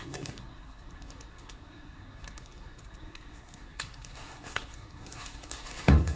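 Light clicks of metal mechanical seal parts being handled and fitted together, then a single heavy thump about five and a half seconds in as the parts knock together or against the metal sheet.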